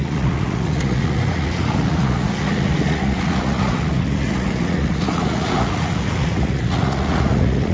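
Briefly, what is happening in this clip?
Small sea waves lapping and washing up on a sandy beach, with wind rumbling on the microphone throughout.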